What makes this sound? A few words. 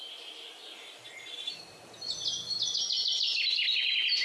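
bird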